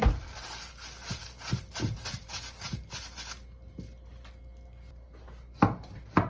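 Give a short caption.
Kitchen prep sounds: scattered light clinks and taps of utensils against a glass mixing bowl.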